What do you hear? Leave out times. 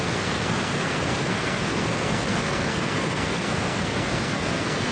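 Water rushing steadily over a low weir and down rocky rapids, a constant even rush with no changes.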